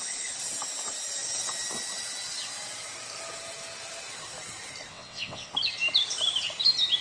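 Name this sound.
bird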